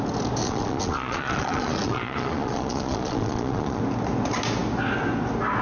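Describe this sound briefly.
Scissors snipping and cut paper being handled, with short clicks over a steady background hum.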